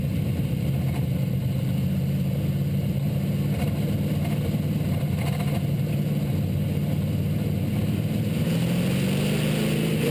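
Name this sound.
race car engine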